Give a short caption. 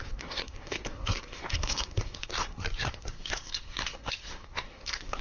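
Cooked crayfish shells crackling and crunching as they are broken apart by hand, mixed with close-up biting and chewing of the meat.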